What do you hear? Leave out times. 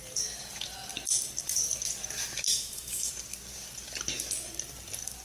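A person chewing food with several short, sharp wet mouth smacks and clicks.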